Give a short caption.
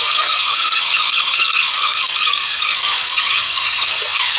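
Many birds singing and chirping at once in a dense, unbroken chorus.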